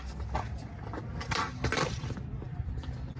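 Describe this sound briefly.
Skateboards on a concrete skate park: wheels rolling under a low rumble.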